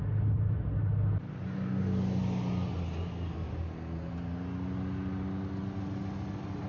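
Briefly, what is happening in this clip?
Four radial engines of a B-29 Superfortress droning in a deep, pulsing note as it flies overhead, the pitch slowly falling as it passes.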